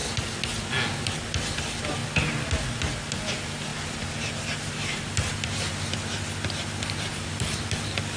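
Chalk writing on a blackboard: faint, scattered taps and short scratches of the chalk as words are written out.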